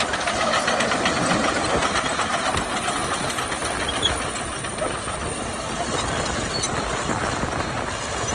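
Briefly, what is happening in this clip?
Crawler bulldozer's diesel engine running under load as it pushes dirt with its blade, with the steady clatter of its steel tracks.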